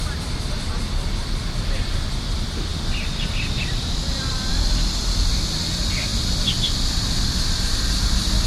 瑞發公園, Bade Dist., Taoyuan City - Hot weather
traffic sound, in the Park, sound of birds, Cicada cry